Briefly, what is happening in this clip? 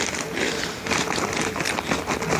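Crunchy snack being eaten close to the microphone: a quick, irregular run of crackles and crunches.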